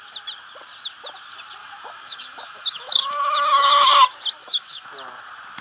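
Young Isa Brown chicks peeping in many short, high chirps. About three seconds in, a louder drawn-out chicken call lasting about a second rises over them.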